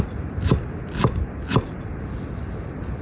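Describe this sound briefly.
Large chef's knife chopping fresh green onions and cilantro on a thick wooden log-slice board, each stroke a sharp knock of the blade on the wood.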